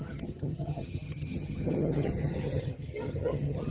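A cobra hissing: one breathy hiss starting about a second in and lasting nearly two seconds, with people's voices in the background.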